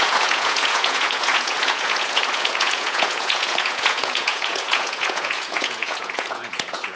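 Audience applauding: many hands clapping in a dense, steady patter that dies away near the end.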